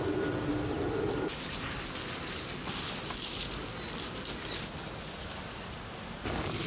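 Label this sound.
outdoor ambience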